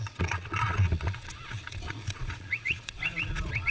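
Irregular close knocks and rustling from a person moving right up against a low-mounted action camera, over a low fluctuating hum, with a few short rising squeaks near the end.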